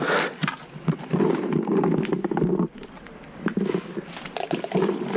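Hand rummaging in a bait tub of boilies and tossing them into the water: stretches of rustling handling noise full of small clicks and taps, in several separate spells.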